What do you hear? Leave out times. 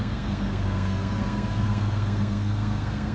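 Scag Cheetah zero-turn mower engine running steadily while mowing, with a wavering high whine over the engine note.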